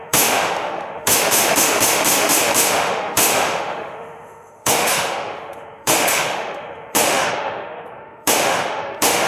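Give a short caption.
Polymer80 PF940v2 9mm pistol firing a magazine of 115-grain ammunition as a function check of its reworked trigger bar and cruciform-to-striker-lug engagement.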